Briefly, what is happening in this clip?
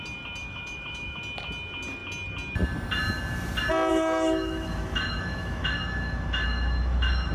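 Train horns with a bell ringing steadily throughout. First a faint horn chord sounds a few times over the ringing.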